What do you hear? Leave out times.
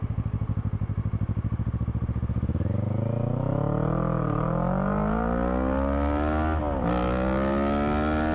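Kawasaki Z650's parallel-twin engine idling.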